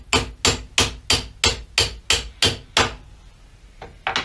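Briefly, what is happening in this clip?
Hand hammer, brass-coloured, striking a part on a metal lathe's slide assembly.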